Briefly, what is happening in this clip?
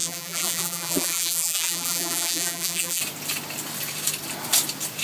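Argentine black-and-white tegu eating, crunching eggshell in its jaws, with dry leaves crackling as it moves. Irregular sharp crackles and clicks, some loud, come in scattered clusters.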